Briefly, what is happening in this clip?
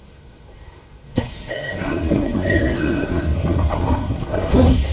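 Inside a Keisei 3000-series train standing at a station.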